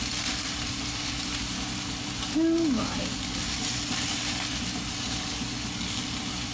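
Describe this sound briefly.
Meatballs sizzling steadily as they fry in olive oil in a nonstick pan, with a few light clicks as tongs turn them.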